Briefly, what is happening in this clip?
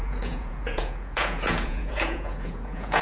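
Plastic wiring-harness connectors clicking and rattling as they are handled, unplugged and pushed together: a string of separate clicks and knocks.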